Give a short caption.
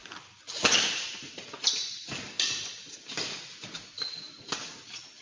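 Badminton rally.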